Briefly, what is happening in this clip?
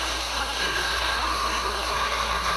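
Handheld heat gun blowing steadily over freshly poured epoxy resin to bring up and pop surface bubbles; an even, unbroken rush of hot air.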